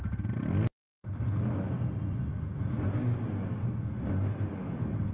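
TVS Apache RTR 160 motorcycle's 160 cc single-cylinder four-stroke engine running steadily at low revs. About a second in, the sound cuts out completely for about a third of a second, then the engine carries on.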